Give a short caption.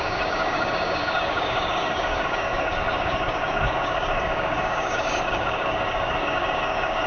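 Metal lathe running steadily with a bronze ring spinning in its chuck, its gearing giving a steady whine. A hand tool is held against the inner edge of the spinning ring.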